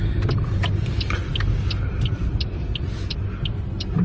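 Car interior at road speed: a steady low engine and road rumble, with a quick regular ticking of about three ticks a second from about half a second in. There is a single knock near the end.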